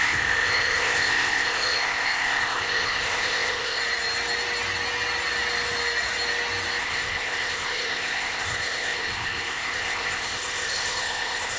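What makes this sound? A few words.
vacuum cleaner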